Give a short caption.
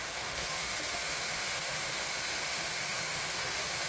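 Small waterfall splashing over rocks onto a shallow stream bed: a steady, even rush of water.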